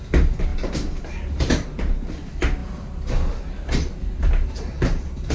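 Feet thudding onto a bench during repeated step-ups, about one to two landings a second, over a steady low hum.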